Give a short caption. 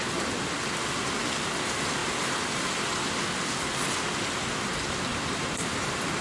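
Steady rain falling in a forest, an even hiss, with three sharp drop ticks scattered through it.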